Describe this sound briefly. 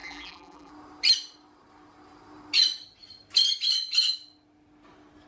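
Green-cheeked conure screeching loudly.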